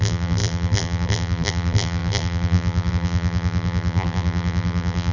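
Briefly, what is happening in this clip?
ATV engine running.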